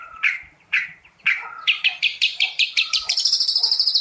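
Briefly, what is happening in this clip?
Long-tailed shrike (cendet) singing: fast runs of short, scratchy repeated notes broken by varied sweeping phrases, with brief pauses between bouts.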